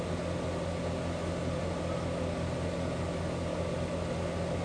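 Industrial sewing machine's motor running steadily with a low hum and a faint, even pulsing.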